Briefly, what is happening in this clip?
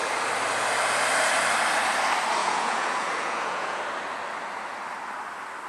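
Road vehicles passing close by.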